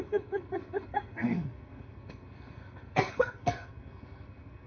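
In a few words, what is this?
cough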